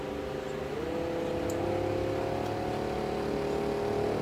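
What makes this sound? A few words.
electric motor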